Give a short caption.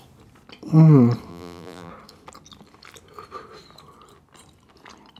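Close-miked chewing of a mouthful of food: soft, wet mouth clicks and smacks.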